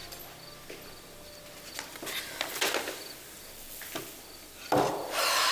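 Scattered wooden knocks and clicks, like things being handled and set down on wood. The loudest comes about four and a half seconds in and is followed by about a second of rustling. Faint cricket chirps repeat in the background.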